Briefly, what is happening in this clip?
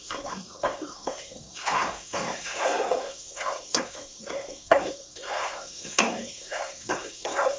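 Spatula stirring and scraping scrambled egg around a non-stick pot, with many short irregular knocks and scrapes against the pan over a faint sizzle of the egg cooking.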